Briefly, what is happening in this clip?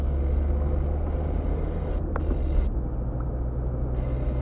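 Inside a moving car: the steady low drone of engine and tyres on the road, with a few brief knocks.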